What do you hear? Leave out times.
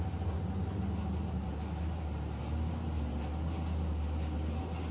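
Heavily loaded Tata diesel tipper trucks running steadily under load, a continuous low engine drone as they pull round a hairpin bend.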